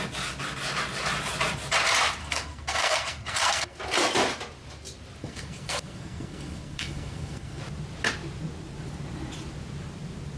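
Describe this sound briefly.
Workshop handling sounds of hand tools and materials on a workbench.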